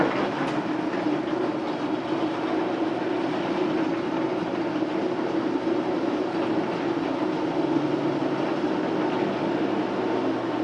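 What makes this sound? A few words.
garage door opener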